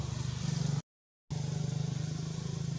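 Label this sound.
engine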